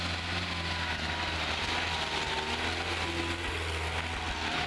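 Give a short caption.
UAZ-469 4x4's engine running steadily under load as the vehicle crawls slowly up a steep muddy track.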